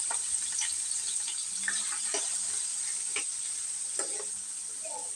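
Raw potato cubes sizzling in hot oil in a metal kadai on high flame. The sizzle eases slightly, and a spoon clicks against the pan about five times as the cubes are stirred.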